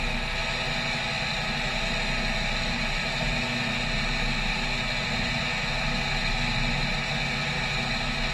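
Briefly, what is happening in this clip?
Small CNC mill running a 2D adaptive milling toolpath: the spindle and end mill cutting a metal plate under flood coolant, a steady machine sound with several fixed tones.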